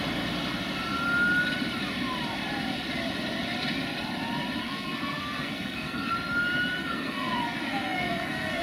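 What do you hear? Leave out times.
Emergency vehicle siren wailing.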